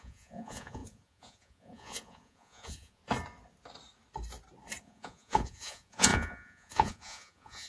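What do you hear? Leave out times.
Irregular clicks, knocks and scrapes of hands handling the metal changer arm and white plastic gear inside an opened record player.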